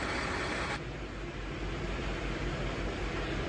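Fire engine running with its pump compartment open, a steady loud rushing noise; about a second in it cuts off abruptly to a lower, steady engine-like rumble.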